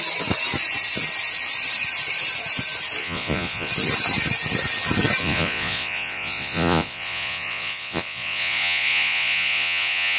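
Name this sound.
angle grinder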